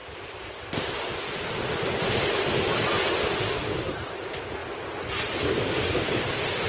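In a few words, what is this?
ocean waves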